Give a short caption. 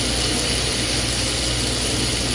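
Diced onions sizzling gently in oil and Marsala sauce in a frying pan on low heat, a steady fine crackle, over a steady low hum.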